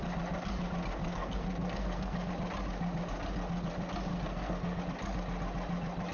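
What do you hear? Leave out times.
1939 John Deere H tractor's two-cylinder engine idling steadily, with an even, regular beat.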